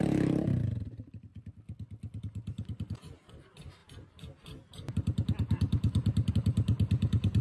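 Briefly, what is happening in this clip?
A 250Z motorcycle engine revving hard with the bike held in place for a burnout on its worn rear tyre.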